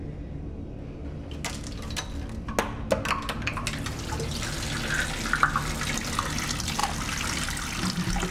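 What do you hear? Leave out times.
Liquid running and splashing, mixed with small clicks and knocks.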